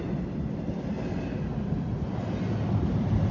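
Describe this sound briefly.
CSX intermodal freight train's well cars and trailer flatcars rolling past close by: a steady, loud rumble of steel wheels on rail, with repeated clicks as the wheels cross rail joints.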